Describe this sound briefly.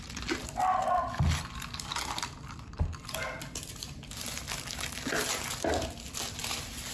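Tabletop handling sounds.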